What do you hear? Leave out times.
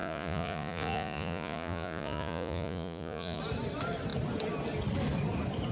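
Volleyball play on a wooden sports-hall court: sharp thumps of the ball being hit, blocked and bounced on the floor, amid players' shouts and spectators chatting in a large, echoing hall.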